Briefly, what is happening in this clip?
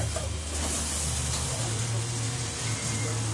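Rikson automatic pocket-setting machine working: a steady low hum.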